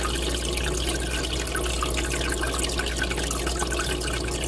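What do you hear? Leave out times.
Steady splashing and bubbling of water streaming into an aquarium tank from its inflow, over a steady low hum.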